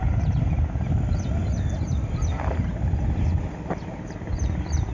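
Small birds chirping: many short, high, downward-sliding calls, several a second, over a low, uneven rumble.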